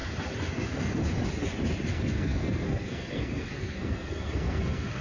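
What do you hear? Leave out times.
Freight train cars rolling past close by: steel wheels clicking in a steady clickety-clack over a heavy rumble that swells and eases as the cars go by.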